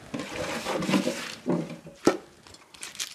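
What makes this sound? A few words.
kitchen sink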